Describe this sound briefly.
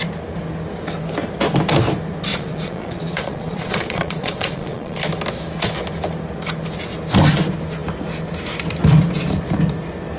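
Handling noise: fingers rubbing and tapping a plastic modem casing, scattered light clicks and rubs.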